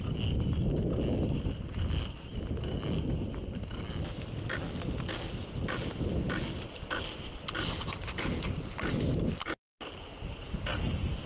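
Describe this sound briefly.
Wind rushing over a mountain bike's action-camera microphone with the rumble of knobby tyres rolling fast on a dirt trail.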